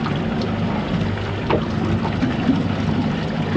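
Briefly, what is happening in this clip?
Fishing boat's engine running steadily with a low hum, with scattered light knocks and clicks.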